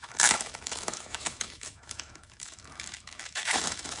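Crinkling plastic packaging being handled to open a CD release, in irregular bursts with sharp crackles: the loudest about half a second in, another shortly before the end.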